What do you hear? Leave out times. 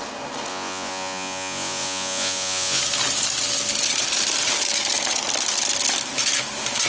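Dyson upright vacuum cleaner running on carpet, a steady motor drone with a thin high whine, swelling and easing as it is pushed back and forth.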